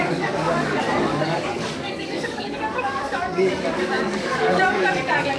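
Overlapping chatter: several people talking at once, none standing out clearly.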